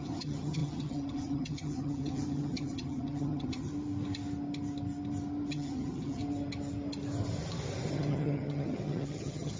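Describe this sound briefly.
Automatic spray painting machine at work.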